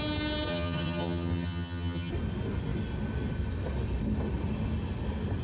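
Passenger coaches of a departing train rolling past with a steady rumble of wheels on the rails. A train horn holds one long note at the start and stops about one and a half seconds in.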